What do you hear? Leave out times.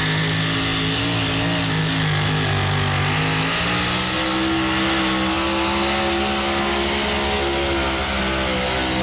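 Pickup pull truck's engine running hard under load as it drags the weight-transfer sled down the track.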